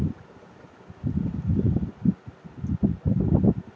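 Muffled rubbing and bumping noise picked up by a close microphone, in irregular bursts, while figures are written with a stylus on a tablet.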